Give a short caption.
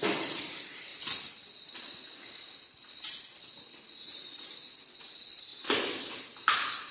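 Eating sounds of people eating rice and curry by hand.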